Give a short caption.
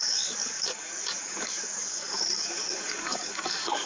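Insects chirping in a steady, high-pitched chorus.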